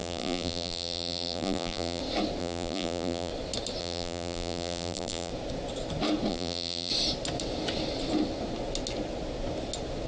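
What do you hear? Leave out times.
Irregular clicks of a computer mouse and keyboard, a few strong clicks among lighter ones, over steady background room noise.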